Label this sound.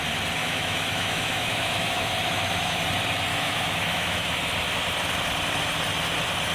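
car engine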